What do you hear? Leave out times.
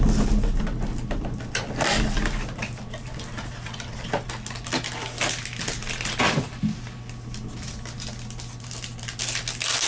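Cardboard trading-card blaster box being opened by hand and its foil card packs handled and torn.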